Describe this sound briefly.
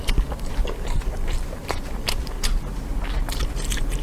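A person biting and chewing braised pig intestine close to the microphone: many irregular short clicks and smacks of chewing.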